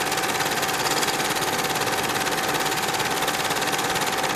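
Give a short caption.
Super 8 film projector running: a steady mechanical whir with a constant tone, unchanged throughout.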